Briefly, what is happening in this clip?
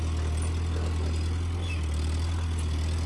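Heavy earthmoving machine's diesel engine running at a steady speed.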